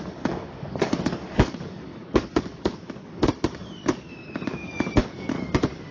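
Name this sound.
fireworks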